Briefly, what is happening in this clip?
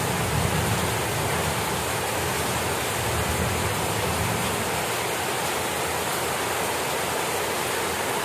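Steady downpour of rain, a dense, even hiss.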